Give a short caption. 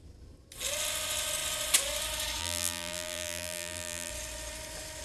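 goBILDA 6,000 RPM motor spinning the two friction-coupled wheels of a paper-airplane launcher.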